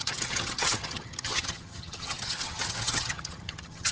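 Clear plastic bag crinkling and rustling in irregular bursts as sheets of stickers are handled and slid out of it, over a faint steady low hum.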